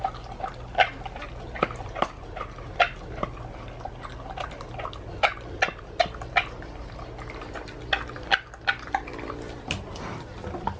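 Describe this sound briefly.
Pitbull-mix dog chewing raw pork: wet smacking and tearing, with irregular sharp crunches and snaps.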